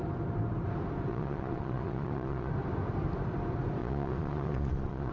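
Steady road noise inside a car moving at highway speed: tyre and engine rumble with a faint steady hum over it.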